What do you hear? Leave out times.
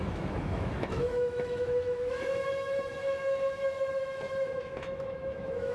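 Steam locomotive whistles blowing long and steadily.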